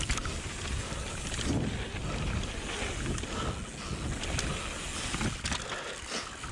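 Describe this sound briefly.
Mountain bike riding down a rocky trail: wind rushing over the microphone with a low rumble of tyres rolling over rock and dirt, and scattered knocks and rattles from the bike.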